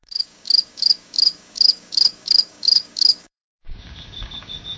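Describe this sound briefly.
Crickets chirping in two runs.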